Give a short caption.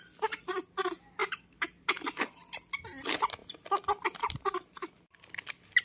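Young macaques squeaking in short calls amid a run of sharp clicks and taps.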